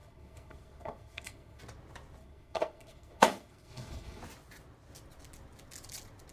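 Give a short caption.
Plastic wrapping torn off a sealed trading-card hobby box and foil card packs handled, crinkling in short irregular bursts.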